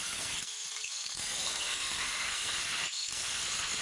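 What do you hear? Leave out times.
Makita DGA504Z cordless 125 mm angle grinder cutting through 3 mm cold-rolled steel plate with a cut-off disc.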